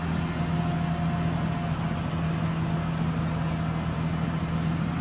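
Heavy farm machinery's diesel engine running at a steady speed, a constant low drone.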